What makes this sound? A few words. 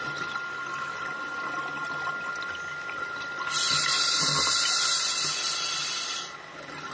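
scuba bubbles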